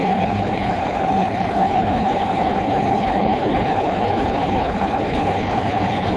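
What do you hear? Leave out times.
A Yokohama Minatomirai Y500-series train running through a subway tunnel, heard from inside the car by the gangway. There is a loud, steady rumble of wheels and running gear.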